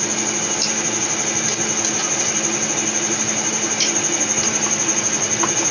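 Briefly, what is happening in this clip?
A steady machine hum with a constant high whine, under a few light clicks of metal tongs against the non-stick frying pan as the paratha is turned over.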